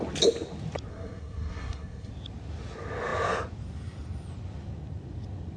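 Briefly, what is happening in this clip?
A man gulping milk from a bottle.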